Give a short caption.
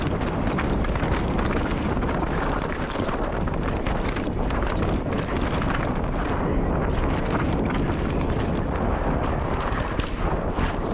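Mountain bike riding over a rocky, loose-gravel trail: tyres crunching over stones with a constant rattle of knocks and clicks from the bike, under loud wind buffeting on the action camera's microphone.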